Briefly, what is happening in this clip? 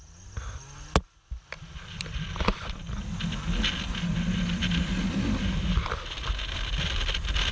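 Turbocharged Chrysler PT Cruiser driving across a rough grassy field, its engine and tyre noise steady and loud, heard from a camera held out of the passenger window.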